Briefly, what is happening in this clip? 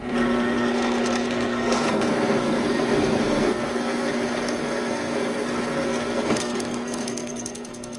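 Benchtop drill press drilling 8 mm through-holes in a cast aluminium spindle mount: a couple of clicks.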